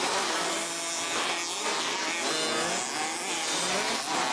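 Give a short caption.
Several 1/5-scale petrol RC buggies racing, their small two-stroke engines buzzing and revving over one another. Their pitches rise and fall constantly as the cars accelerate and brake.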